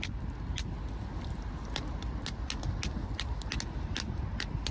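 Boiled lobster shells being cracked and snapped apart by hand: a quick, irregular run of sharp cracks and clicks, more than a dozen, over a low rumble.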